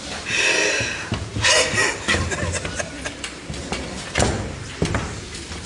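A couple of short laughs in the first two seconds, then a single sharp thump about four and a half seconds in, ringing briefly in the hall.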